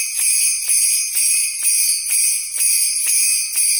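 Sleigh bells shaken in a steady rhythm, about two shakes a second.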